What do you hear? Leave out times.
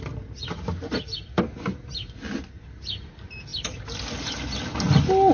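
Clatter and sharp knocks of plastic water flasks being handled, with birds chirping in the background.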